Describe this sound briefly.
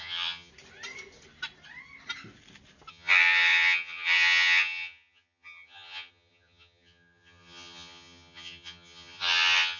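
Macaws squawking: about six loud, harsh screeches, mostly in pairs. Other birds keep up short, quick calls in between.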